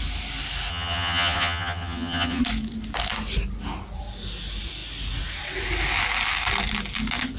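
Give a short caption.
Flat wooden spoon slicing down through packed kinetic sand, about six slow cuts. Each cut is a gritty crunching hiss that swells and ends with sharp crackles as the sand breaks away.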